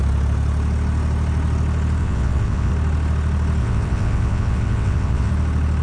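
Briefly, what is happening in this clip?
Deutz-Fahr tractor's diesel engine running under way, heard from the driver's seat.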